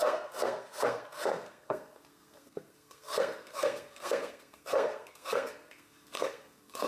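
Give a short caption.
Kitchen knife chopping white radish on a wooden cutting board.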